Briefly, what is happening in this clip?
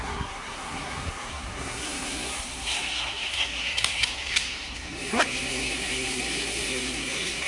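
Outdoor background noise: a steady rush with a low rumble, broken by a couple of abrupt cuts.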